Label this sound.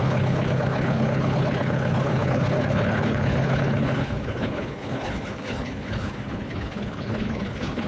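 truck engine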